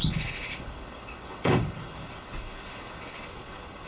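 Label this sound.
golf club strike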